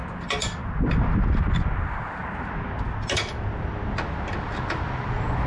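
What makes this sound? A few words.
metal parts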